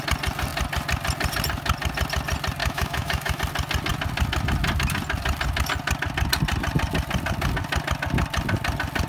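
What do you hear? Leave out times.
Two-wheel walking tractor's single-cylinder diesel engine running steadily with a rapid, even chugging while it pulls a disc plough through the soil.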